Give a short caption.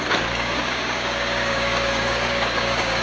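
Bulldozer's diesel engine working.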